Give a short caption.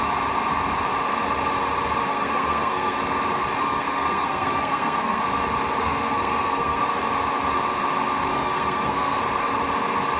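Electric stirring machine running at a steady speed, its motor humming evenly while the liquid churns in a vortex, with a few faint ticks.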